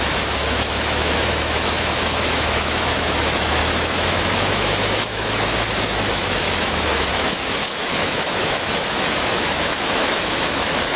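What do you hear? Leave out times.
Steady, even hiss of a fast, choppy river's rushing water.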